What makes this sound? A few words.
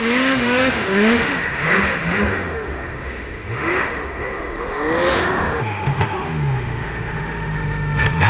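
snowmobile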